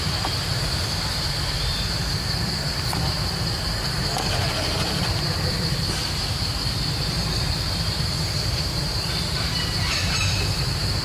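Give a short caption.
Outdoor ambience dominated by insects keeping up a steady high-pitched buzz, over a low rumble, with a few faint clicks and taps scattered through.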